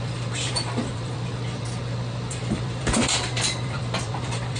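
A heavy punching bag struck by a kick: a short cluster of knocks and rattles about three seconds in, over a steady low hum.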